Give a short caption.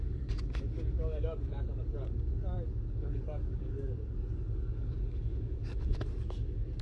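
A steady low mechanical rumble with a constant faint hum, like an engine running, broken by a few faint clicks.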